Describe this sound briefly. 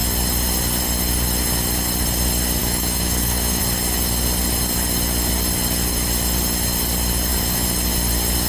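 Steady electrical hum and buzz over a faint hiss, unchanging throughout: the background noise of an aircraft audio feed during cruise, with the radio silent.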